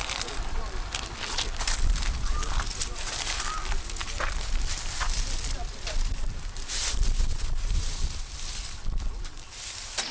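Wind buffeting the camera microphone: a loud low rumble that swells and drops in gusts.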